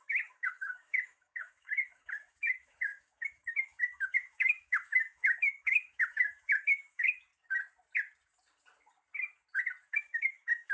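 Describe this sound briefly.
Yellow-vented bulbul (trucukan) calling to rivals and companions: a fast, even run of short chattering notes.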